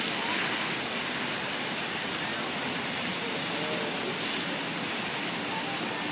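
Many vertical water jets of a plaza fountain spouting and splashing onto wet stone paving: a steady rushing, hissing spatter of water, a little louder in the first second while the jets are at their fullest, then even.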